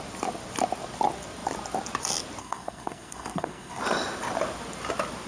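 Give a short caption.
A dog crunching and chewing a hard bone-shaped dog biscuit, in irregular bites.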